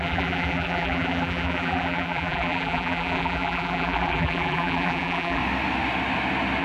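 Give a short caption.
Kubota DC-68G combine harvester's diesel engine running steadily under load at close range while it crawls out of mud under tow.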